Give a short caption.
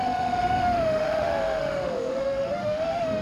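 Small electric aircraft's motors and propellers, heard from the onboard camera.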